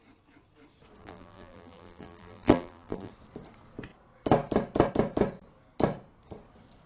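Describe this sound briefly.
Wire balloon whisk mixing flour into thick cocoa cake batter in a ceramic bowl: soft stirring.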